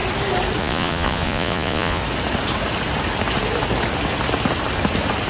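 Steady rain falling, an even hiss with scattered single drops heard as small ticks.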